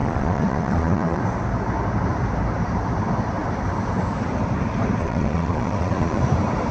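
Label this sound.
traffic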